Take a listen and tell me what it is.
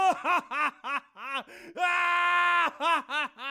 Sound effects > Human sounds and actions
Mad scientist laughing crazy